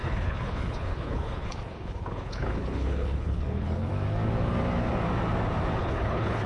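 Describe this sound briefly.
Motorcycle engine running while riding, with wind rushing over the microphone. The engine note dips.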